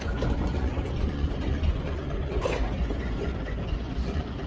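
A steady, low engine rumble from a machine running nearby, with a light click about two and a half seconds in.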